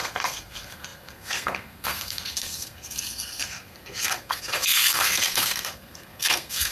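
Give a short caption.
Paper notebook pages and glued-in paper flaps being lifted and turned by hand: irregular rustling and crinkling swishes, some louder than others, with short pauses between them.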